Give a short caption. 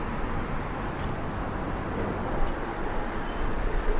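Steady road traffic noise: the continuous rumble of cars and engines going by, with a few faint clicks.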